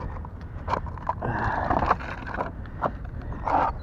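A corroded metal tin box being opened and handled: scattered clicks and knocks, a longer scraping rattle about one and a half seconds in, and a shorter one near the end.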